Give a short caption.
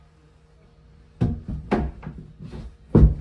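Ceramic basin being set down and settled onto a vanity unit.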